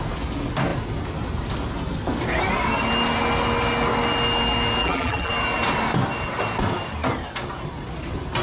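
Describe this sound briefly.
Knocks and clanks of metal parts being handled on a workbench while transformers are broken down for scrap.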